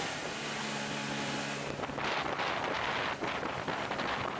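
1990 Evinrude 25 HP two-cylinder two-stroke outboard running steadily at cruising throttle, pushing the boat along the water. About two seconds in, wind buffeting on the microphone grows louder over the engine.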